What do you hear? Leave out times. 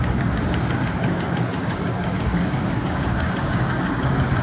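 Homemade magnet-engine rig running steadily: a small 12 V electric motor turning a 5 kg flywheel and magnet-carrying crank arms, giving an even mechanical whir with a fast, regular ticking.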